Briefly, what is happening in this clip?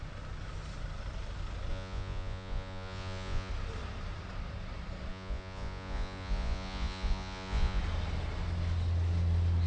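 Road traffic: vehicle engines running and passing on the street.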